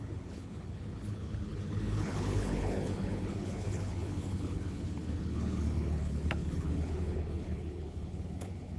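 Low, steady rumble of road traffic, with a vehicle passing that swells loudest about two and a half seconds in.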